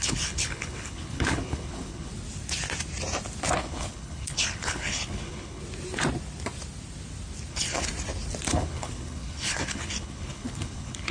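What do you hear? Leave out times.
Clear plastic sleeves of a display folder crinkling and rustling as the pages are turned by hand.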